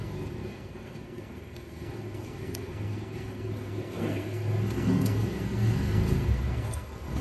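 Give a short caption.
Sharp metallic clinks of a socket and extension bar on the bolts of a Maruti Gypsy engine's cylinder head.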